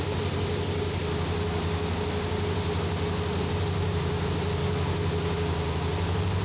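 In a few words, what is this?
piezo transducer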